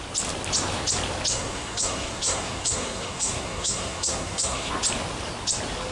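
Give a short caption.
A small bird chirping over and over, one short high chirp at a time.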